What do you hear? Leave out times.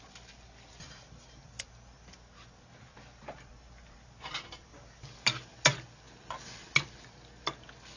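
Silicone spatula stirring a red-sauced stir-fry frying in a small metal pan on a gas burner.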